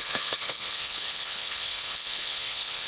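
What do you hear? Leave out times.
Malabar spinach and potato sizzling steadily in hot oil in a wok.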